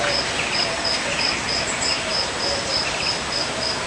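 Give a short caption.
An insect chirping.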